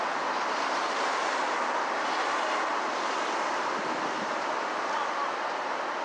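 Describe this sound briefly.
Steady city street traffic noise.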